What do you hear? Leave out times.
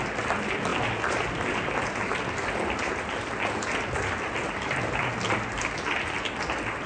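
A large congregation applauding steadily, many hands clapping at once.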